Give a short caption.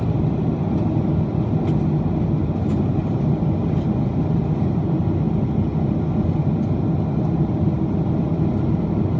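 Steady cabin noise inside a Boeing 777-200 airliner in flight: a constant low rumble of the jet engines and rushing air, heard from a window seat beside the engine.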